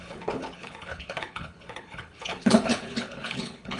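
Wire whisk beating a runny egg mixture in a plastic bowl: rapid, irregular ticking and scraping of the wires against the bowl, with one louder knock about two and a half seconds in.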